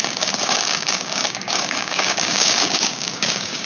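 Clear plastic packaging sleeve crinkling and rustling as a leather wallet is pulled out of it, a dense run of crackles that dies away near the end.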